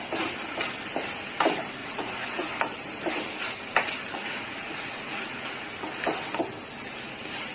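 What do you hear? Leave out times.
Chopped capsicum stir-frying in a stainless steel pan: a steady sizzle, with a spatula scraping and knocking against the pan at irregular intervals.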